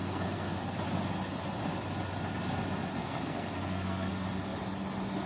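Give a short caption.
Kubota DC-80 Plus rice combine harvester running steadily under load as it cuts and threshes rice: a continuous low diesel engine drone with machinery noise over it.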